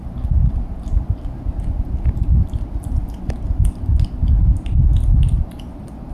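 Golden British shorthair kitten licking and biting at a squeeze-tube cat treat: irregular wet smacks with scattered small clicks.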